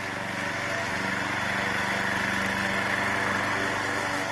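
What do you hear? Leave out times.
Small gasoline engine of a remote-controlled walk-behind lawn mower running steadily while mowing grass.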